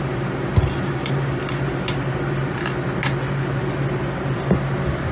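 A handful of light, sharp clicks and taps, about seven spread over several seconds, as a wooden craps stick hooks and drags a pair of dice across the felt layout, over a steady low hum.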